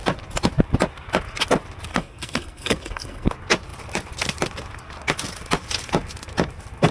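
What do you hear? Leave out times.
Hammer striking a plastered wall again and again, chipping out the edge of a window opening.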